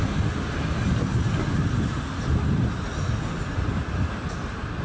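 Wind buffeting the microphone over the steady background noise of a large railway station, an uneven low rush with no distinct events.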